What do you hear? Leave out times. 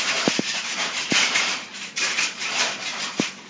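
Toy trains and wooden track pieces clacking and rattling in irregular bursts as they are handled and pushed along the track.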